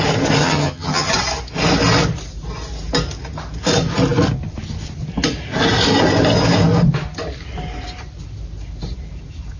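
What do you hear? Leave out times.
Chisel scraping across the charred wood of a whiskey barrel head along a steel straightedge, scoring a line in a run of rasping strokes.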